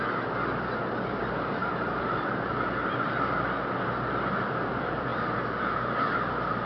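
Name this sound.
crow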